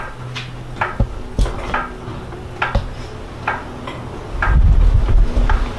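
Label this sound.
handling noise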